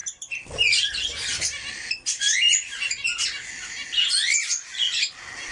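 Many caged pet birds, cockatiels and budgerigars, chirping and chattering in short, quick, overlapping calls.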